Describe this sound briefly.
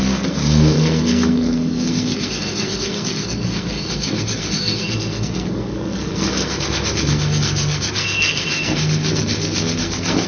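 Fingers scrubbing thick shampoo lather into wet hair and scalp: a continuous scratchy, squishy rubbing made of many quick strokes.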